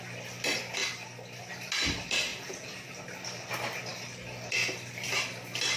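Metal spoons clinking and scraping against ceramic plates while eating, as a scattered series of sharp clinks, the loudest about one and a half seconds in, over a steady low hum.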